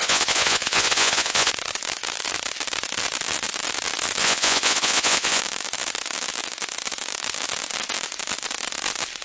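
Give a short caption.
Ground fountain firework crackling.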